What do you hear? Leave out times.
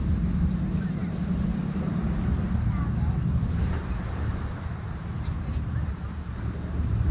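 Wind buffeting the camera's microphone: a loud, gusting low rumble that rises and falls throughout, with voices of people nearby underneath.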